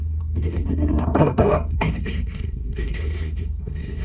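A hand tool scraping dried glue off the broken edge of a mug in a run of repeated strokes, strongest about one and a half seconds in.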